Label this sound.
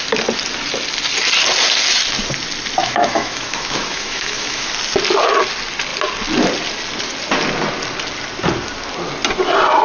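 frying food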